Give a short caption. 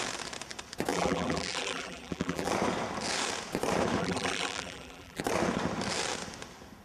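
A 19-shot Category 2 combination roman candle firework cake ('Ninjas' by Brothers Pyrotechnics) firing shot after shot.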